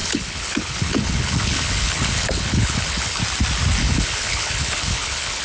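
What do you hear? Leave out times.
Machete chopping at a wooden stake.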